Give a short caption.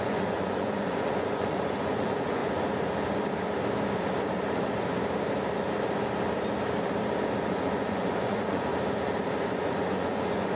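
Steady drone of a ship's engine-room machinery running, a dense mechanical noise with a few steady hums in it.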